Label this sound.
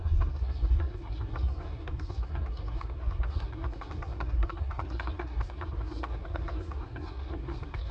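pinwheel repeller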